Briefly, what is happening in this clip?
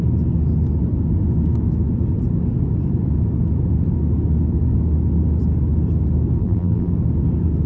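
Steady, loud low drone inside the cabin of a Boeing 737-900ER in flight shortly after takeoff: its CFM56-7B engines and the airflow over the fuselage, heard from a window seat over the wing.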